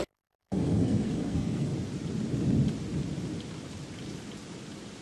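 A steady hiss with a deep rumble, like rain and thunder. It cuts out completely for a split second about half a second in, comes back with the rumble swelling, then fades to a faint hiss over the last few seconds.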